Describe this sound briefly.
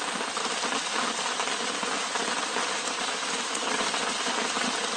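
Steady rain falling on garden plants, the drops hitting flower clusters and leaves.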